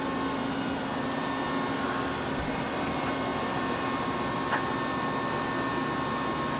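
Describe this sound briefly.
Steady mechanical hum with a constant low tone from a powered-up Durma 175-ton CNC hydraulic press brake, its hydraulic pump motor running.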